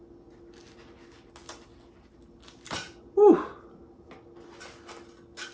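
Foil liner and cardboard pizza box crackling and rustling in short bursts as hot pizza slices are pulled apart. About three seconds in comes a short, loud vocal exclamation that falls in pitch.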